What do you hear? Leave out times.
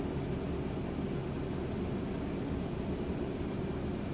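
Interior noise of a Scania Citywide 12 LF city bus on the move: a steady rumble of engine and road noise.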